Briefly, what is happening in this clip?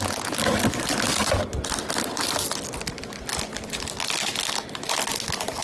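Foil booster pack for a Heroclix miniature crinkling and being torn open.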